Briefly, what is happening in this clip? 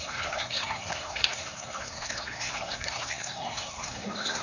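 Water running steadily from a homemade two-tier filter back into a tarpaulin fish pond, splashing and trickling on the pond's surface.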